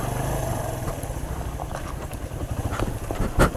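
Suzuki GS single-cylinder motorcycle running at low revs on a rough, stony dirt track, its engine beat steady underneath the rattles and knocks of the bike jolting over stones. The loudest knock comes near the end.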